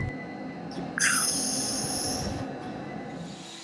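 Compressed-air hissing from an automatic-tool-change CNC spindle at its tool rack. A short rising whine about a second in is followed by a hiss lasting about a second and a half, over a low steady machine background.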